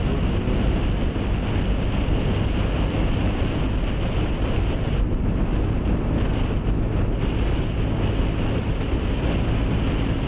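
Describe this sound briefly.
Wind rushing over the microphone of a motorcycle riding at steady highway speed, with the Bajaj Pulsar NS200's single-cylinder engine running steadily underneath.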